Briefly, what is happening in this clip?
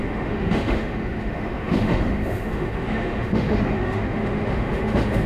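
KiHa 54 diesel railcar running, heard from on board: a steady diesel engine drone.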